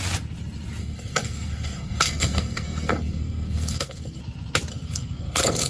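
A blade chopping through tall cane stalks: about seven sharp chops, roughly one a second, one of them doubled near the end.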